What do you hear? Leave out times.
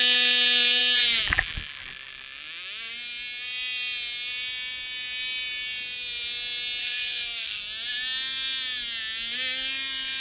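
Cox TD .049 glow engine, a tiny two-stroke model-plane engine, running flat out with a loud, high-pitched, steady buzz.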